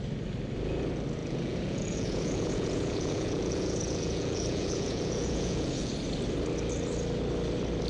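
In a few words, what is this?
go-kart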